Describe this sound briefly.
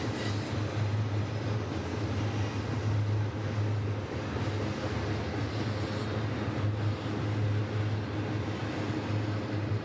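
Double-stack intermodal freight train's container well cars rolling past: a steady rumble of steel wheels on the rails with a constant low hum underneath.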